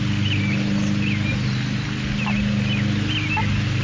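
Birds chirping in short, scattered calls over a steady low droning hum.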